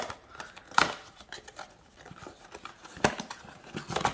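Cardboard trading-card box being handled and opened by hand: a few sharp clicks and taps as the flaps are pulled and folded open, with soft cardboard rustling between them.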